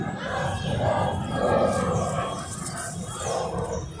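Indistinct, muffled voices talking, with no words that can be made out.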